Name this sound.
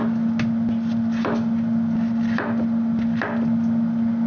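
knife chopping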